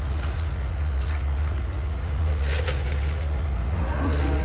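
Spinach leaves rustling as handfuls are dropped into a clay bowl of hot water, over a steady low hum. Near the end an engine revs up with a rising pitch.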